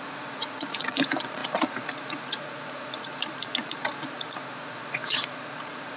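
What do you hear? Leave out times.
Typing on a laptop keyboard.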